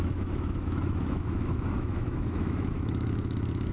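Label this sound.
motorcycle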